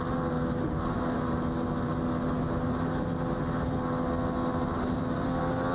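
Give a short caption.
1998 Arctic Cat Thundercat 1000's three-cylinder two-stroke engine running under way at a steady speed.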